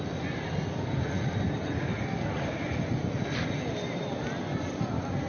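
Outdoor crowd ambience: a steady low rumble with faint voices of people milling about.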